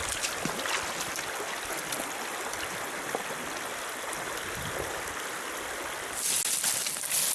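Water trickling and flowing steadily, with a few faint clicks and a louder rush of noise near the end.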